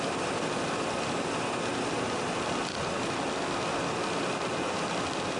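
Steady engine and road noise inside the cab of an old truck driving along a city road, with a brief faint tick about two and a half seconds in.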